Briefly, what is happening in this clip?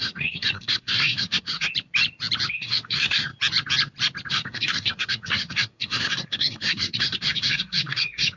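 Busy, continuous chatter of bulbuls, many birds calling over one another in rapid repeated chirps: a bird-lure recording of sooty-headed bulbuls mixed with ruby-throated bulbuls.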